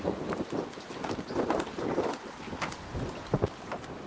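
Wind buffeting the microphone in irregular gusts, with a couple of sharp knocks about three and a half seconds in.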